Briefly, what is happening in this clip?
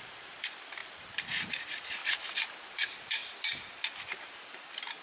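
Irregular sharp clicks and short scrapes as a canvas tent is taken down, with a few louder clicks among them.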